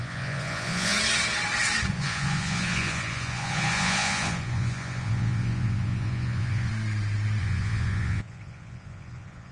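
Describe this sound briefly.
Lifted Jeep Grand Cherokee's engine revving up and down repeatedly as it spins doughnuts on grass.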